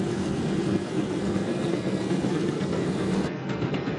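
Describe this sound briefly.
Galvanised grain conveyor at a load-out bin running empty.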